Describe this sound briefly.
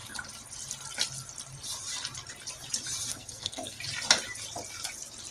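Thick chicken gravy simmering and being stirred with a spoon in a pot: faint wet bubbling and sloshing over a light hiss, with scattered small clicks of the spoon and popping bubbles.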